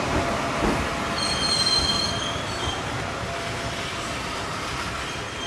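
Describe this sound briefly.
Train running slowly at a station platform.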